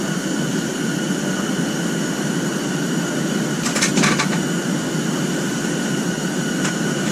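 Steady hiss and hum of a portable propane radiant heater burning. A short cluster of sharp clicks comes about halfway through, with a couple of fainter ticks later.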